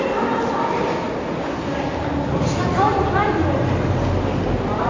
berlin, underground station charlottenburg
recorded nov 14th, 2008.
Berlin, Germany, 29 April 2009